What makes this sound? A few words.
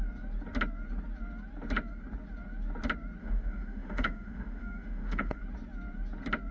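windscreen wiper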